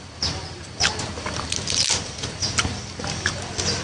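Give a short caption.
Close-up eating sounds: chewing and crunching of rice and chilli-fried fish eaten by hand, with sharp clicks and small taps of fingers on the plate.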